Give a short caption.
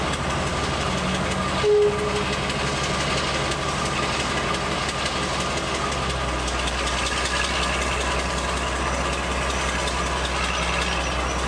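Class 52 'Western' diesel-hydraulic locomotive's twin Maybach engines idling.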